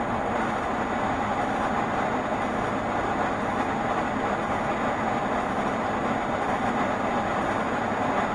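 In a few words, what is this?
traffic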